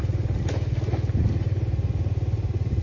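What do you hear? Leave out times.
Motorcycle engine running steadily as it rides along an unpaved track.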